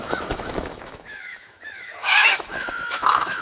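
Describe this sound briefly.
Crows cawing.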